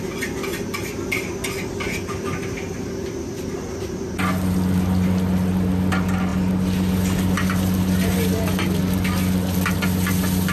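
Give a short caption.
An egg frying and being scrambled in a wok: sizzling.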